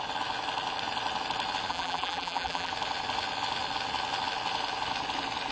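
Faulty cooling fan in an aluminium MacBook Pro running with a steady whirring noise, a lot of noise for a laptop: the fan is failing and due for replacement, a common problem on these machines.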